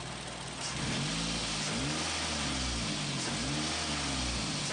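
Car engine idling, then revved in several quick throttle blips starting about a second in, the pitch rising and falling with each one.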